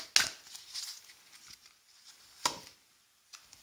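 Hand-held oracle card deck being shuffled and handled: a few sharp card snaps and taps, loudest in the first half second, with another near the three-second mark and a soft rustle of cards between.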